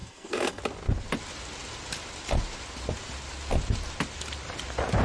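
Steady rain, with a handful of irregular knocks and thumps of taxi doors and luggage being handled as the car is unloaded; a louder rough rumble sets in near the end.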